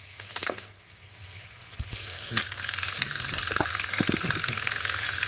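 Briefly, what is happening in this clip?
Battery-powered toy train engines whirring and rattling on plastic track, with scattered clicks and knocks, as two motorized engines push against each other.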